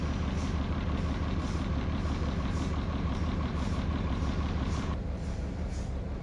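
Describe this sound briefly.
Sawmill band saw machinery running steadily.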